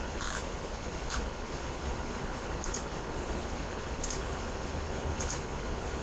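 Computer mouse clicking five times, several of them quick double clicks, spaced a second or more apart over a steady low background hum.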